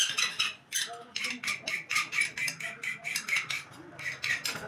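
Hand file rasping back and forth across the edge of a steel spoon blank held on an anvil, in rapid even strokes about four a second with a slight metallic ring.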